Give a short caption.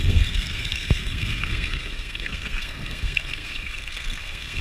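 Clear river water running and rippling over a stony bed close to the microphone, a steady rushing wash with a low rumble underneath.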